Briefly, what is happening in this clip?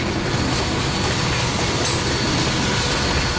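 HO scale model freight cars rolling past on track, a steady rumble of plastic wheels with faint clicking over the rail joints.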